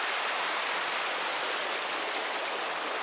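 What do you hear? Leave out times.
Mountain stream cascading: a steady, unbroken rush of water.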